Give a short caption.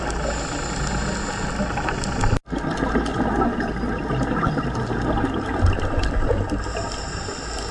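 Scuba diver breathing through a regulator, heard underwater.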